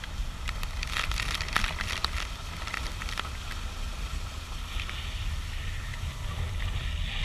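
Steady low rumble aboard a boat on the water, with scattered crackles in the first few seconds and a brief hiss near the end.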